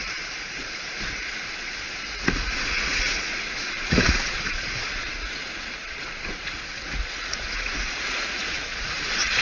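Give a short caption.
Rushing, splashing river water around a sit-on-top kayak running a small rapid, with paddle strokes in the water. There are a few sharper splashes.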